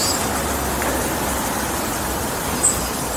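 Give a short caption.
Small birds chirping: a few short, high calls in brief clusters, spread out over steady low background noise.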